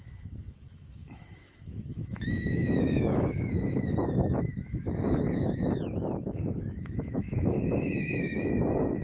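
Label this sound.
wind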